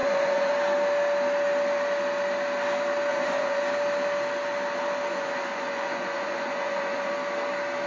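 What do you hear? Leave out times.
Vacuum cleaner running steadily, its hose nozzle drawn over a man's neck, shoulders and head to suck up freshly cut hair. It is a constant whine over the rush of air.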